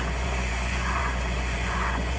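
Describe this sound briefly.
Compact soil vacuum excavator running, a steady low drone with a faint high whine. Irregular rattling ticks sound over it throughout.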